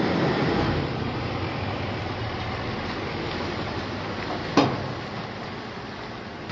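Chevrolet Silverado HD dually's Duramax turbo-diesel V8 running as the truck pulls away towing a gooseneck trailer, its engine and tyre noise slowly fading. A single sharp click sounds about five seconds in.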